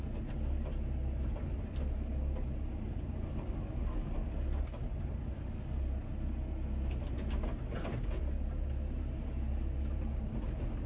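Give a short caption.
Doosan DX55 mini excavator's diesel engine running steadily under working load as the hydraulic boom and bucket dig a trench. Its steady low drone carries throughout.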